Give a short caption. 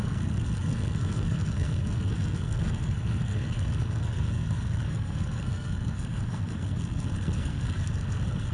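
Vehicle engine running under way.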